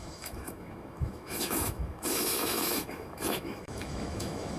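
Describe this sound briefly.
Metal fork and spoon clinking against a ceramic bowl as noodles are lifted and eaten.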